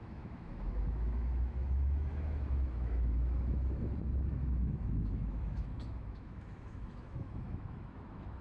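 Street traffic noise, with a heavy low rumble from about a half to four and a half seconds in, then a fainter, even hum.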